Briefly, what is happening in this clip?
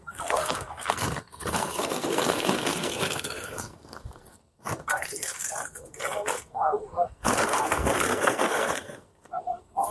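Crinkling of a plastic snack bag and crackling of corn chips being crushed by hand into a skillet, in several irregular bouts.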